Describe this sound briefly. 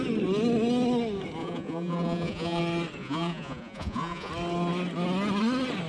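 Gas two-stroke engine of a Losi MTXL 1/5-scale RC monster truck revving up and down again and again as the truck is driven hard over rough ground.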